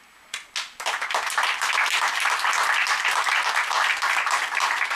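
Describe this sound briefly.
Audience applauding.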